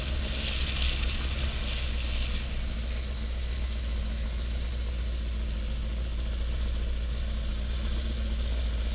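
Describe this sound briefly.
Kawasaki Zephyr 750's air-cooled inline-four engine running as the motorcycle rides at low speed through traffic, over a steady low wind rumble.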